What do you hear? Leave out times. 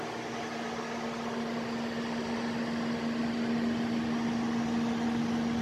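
Kohler 1,000 kW standby generator set with its Mitsubishi diesel engine running steadily, a constant drone with a steady hum.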